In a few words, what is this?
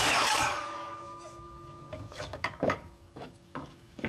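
miter saw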